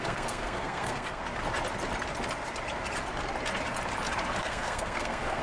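Jeep driving slowly over a rough dirt trail, heard from inside the cab: steady driving noise with frequent irregular knocks and clatters as the vehicle bounces over the bumps, one sharper knock near the end.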